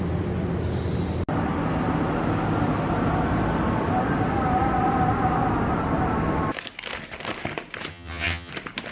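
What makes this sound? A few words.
paper bag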